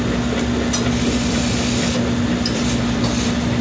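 Steady machine hum with a constant low tone, and a few soft hissing spurts of hot fudge being squeezed from a squeeze bottle, one about a second in and shorter ones near the end.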